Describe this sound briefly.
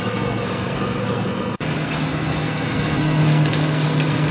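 John Deere tractor running a PTO-driven 60-inch Titan flail mower that is chopping brush, twigs and leaf litter, with scattered sharp cracks and ticks of debris hitting the flails.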